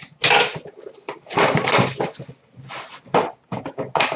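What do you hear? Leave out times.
Small cardboard puck box being handled and opened, its flaps pulled back and its contents taken out: a run of irregular rustles, scrapes and knocks of card and packaging.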